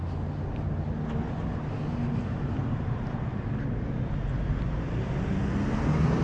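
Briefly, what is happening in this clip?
Road traffic: cars passing on a city street.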